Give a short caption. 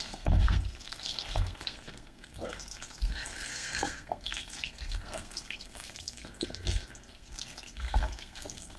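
Close-miked eating of jjajangmyeon: wet slurping and chewing of noodles in black bean sauce, with scattered light clicks and several longer hissy slurps.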